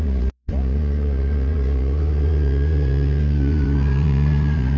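Engine of a tuned car of about 1200 horsepower running at idle, a deep steady note whose pitch dips slightly and comes back about halfway through. The sound cuts out for a moment under half a second in.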